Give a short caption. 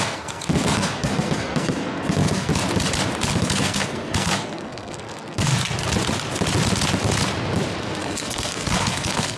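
Finale barrage of professional aerial fireworks shells: a dense run of rapid, overlapping bangs with barely a gap between them.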